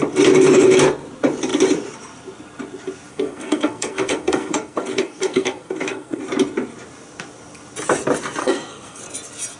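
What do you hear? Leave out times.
Metal and plastic pans, lid and wire rack of a Reese Universal tabletop grill being lifted off, pulled out and set down: a series of knocks and clatters with scraping and rubbing between them.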